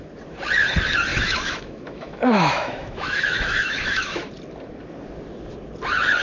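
A Penn spinning reel being cranked hard in spurts of about a second, three times, a whirring grind while a hooked fish is pumped up on the rod. About two and a half seconds in, a brief, loud sound drops steeply in pitch.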